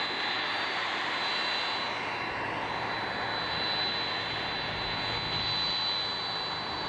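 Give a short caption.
Boeing 767-300F freighter's twin jet engines running at taxi power as the aircraft rolls slowly past: a steady, loud jet rumble with a steady high turbine whine on top.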